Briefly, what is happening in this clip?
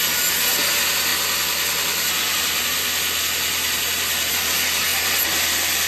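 Band saw running and cutting thin wooden strips fed through a spring-loaded wooden template: a steady motor hum under the hiss of the blade in the wood.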